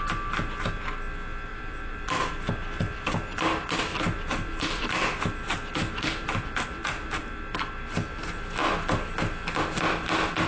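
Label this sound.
knife chopping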